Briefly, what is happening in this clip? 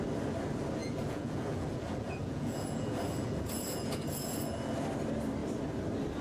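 Vintage SS A1 electric tram, an ASEA car modernised in 1926, running along street track, heard from the driver's cab: a steady rumble of wheels on rail and running gear.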